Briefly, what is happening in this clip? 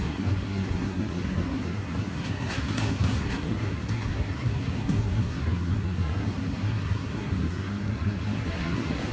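Double-stack intermodal freight train's well cars rolling past: a steady rumble of steel wheels on the rails with clickety-clack over the rail joints and now and then a short run of louder clicks.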